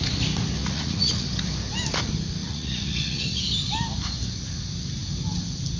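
Long-tailed macaques giving a few faint, short squeaks and chirps over a steady low outdoor rumble.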